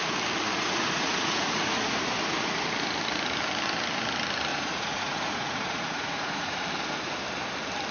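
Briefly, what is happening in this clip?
Heavy surf breaking and rushing steadily.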